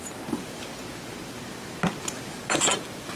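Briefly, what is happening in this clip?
Small handling taps of fingers and baked polymer clay pieces on a work surface over quiet room tone.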